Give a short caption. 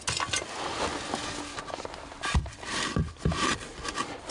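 Hatchet scraping and digging into a sandy earth floor, with loose sand rustling and a few sharp wood-on-wood knocks as a log stump is set upright.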